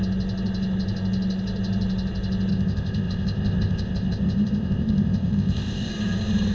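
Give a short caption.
Diesel engine powering a circle sawmill running steadily, its large circular blade spinning.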